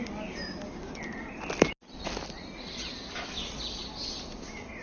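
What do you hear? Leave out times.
Small birds chirping with short, scattered calls over steady outdoor background noise.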